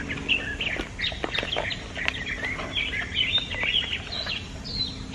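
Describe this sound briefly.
Several small birds chirping and calling, with a faint steady low hum underneath.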